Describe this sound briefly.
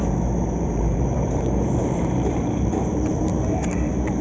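Steady low rumble with an engine-like hum in the background.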